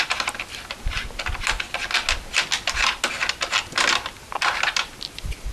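A speaker binding post nut being unscrewed by hand: a run of irregular light clicks and scratches, several a second, as the threaded nut turns.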